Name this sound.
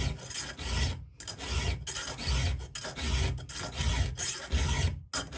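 chainsaw file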